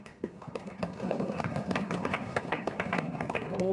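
Hand clapping: many quick, uneven claps from a few people, with a brief voice near the end.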